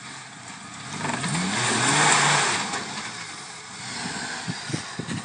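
Suzuki 4x4's engine revving up under load as it crawls over a rock step, the revs climbing and holding for about a second before easing off. Near the end, a run of short crackles and knocks.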